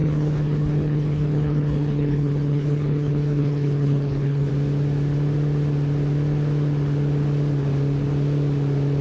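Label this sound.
outboard motor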